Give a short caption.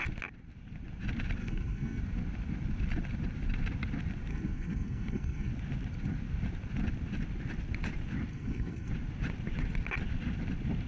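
Bicycle being ridden on a tarmac path: a steady low rumble of tyres and wind on the microphone, broken by a few sharp clicks and rattles from the bike.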